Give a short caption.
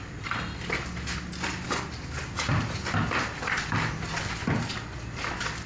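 A basketball bouncing on a concrete court.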